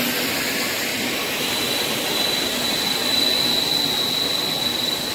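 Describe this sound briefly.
Steady machine noise of a running PET monofilament extrusion line.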